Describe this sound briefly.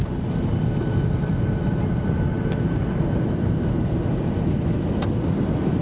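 Jet airliner cabin noise heard by the window over the wing: steady rumble of the jet engine and rushing air as the plane lands and rolls out on the runway.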